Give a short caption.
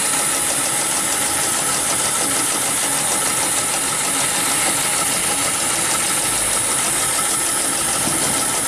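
HighTex 71008 automatic heavy-duty pattern sewing machine running steadily at speed, stitching a programmed pattern through thick multi-ply harness webbing.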